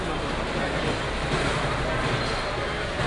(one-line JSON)
{"title": "第一果菜市場, Wanhua Dist., Taipei City - Fruit wholesale market", "date": "2017-05-06 04:12:00", "description": "Walking in the Fruit wholesale market, Traffic sound", "latitude": "25.02", "longitude": "121.50", "altitude": "11", "timezone": "Asia/Taipei"}